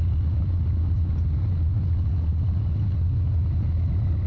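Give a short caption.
Metal lathe running, turning an aluminum disc with light cuts: a steady low machine hum.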